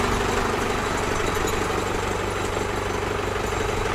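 Large boatyard forklift's engine running steadily at idle, a low even hum that eases slightly about halfway through.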